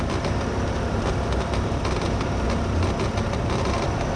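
Car engine idling with the A/C compressor engaged, and a steady belt-and-pulley noise from the serpentine belt drive. The noise is intermittent with the compressor off and becomes consistent under the compressor's load.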